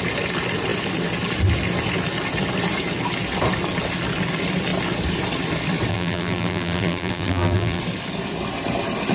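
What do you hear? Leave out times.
Brastemp Baby Mondial BLK20 top-loading washing machine filling its tub with water for the rinse cycle: a steady rush of incoming water, with a few brief knocks.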